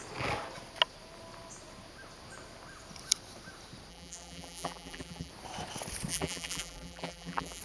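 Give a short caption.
Irregular footsteps on dry ground and grass: scattered short steps and clicks.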